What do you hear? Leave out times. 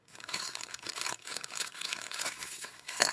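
Thin clear plastic toy bag crinkling as it is torn open and the doll pulled out.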